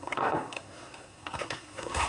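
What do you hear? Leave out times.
Irregular plastic clicks, taps and scrapes of hands working wires into the screw terminal of a plastic modular switch on a switch board.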